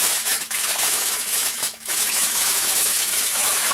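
Clear plastic wrapping crinkling loudly as it is pulled off a studio light bulb holder. It comes in two long spells with a short break about halfway.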